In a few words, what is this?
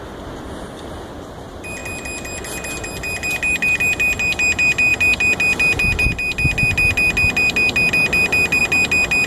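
garage door opener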